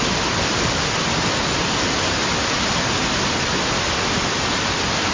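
Steady rushing noise of high, fast-flowing floodwater from a creek swollen by spring melt and ice.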